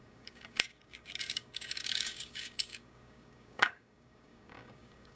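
Disassembling a Kasuntest ZT102 multimeter: small screws and the hard plastic case clicking and scraping as they are handled, with a burst of scratchy clicking about one and a half seconds in and one sharp click about three and a half seconds in.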